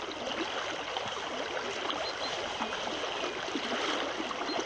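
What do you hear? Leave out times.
Fast-flowing river current rushing steadily, an even wash of moving water.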